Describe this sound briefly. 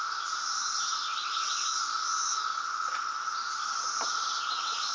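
Dense chorus of periodical cicadas.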